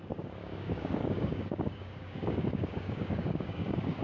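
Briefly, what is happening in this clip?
Honda BeAT scooter's small single-cylinder engine running steadily while riding, heard as a low, even hum, with wind buffeting the microphone in irregular gusts.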